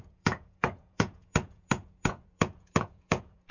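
Claw hammer driving a nail into a wooden beam overhead: eleven sharp, evenly spaced blows, about three a second.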